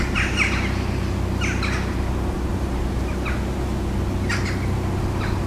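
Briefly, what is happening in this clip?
Narrowboat's diesel engine running steadily as a low, even hum while the boat cruises, with birds calling in short chirps a dozen or so times over it.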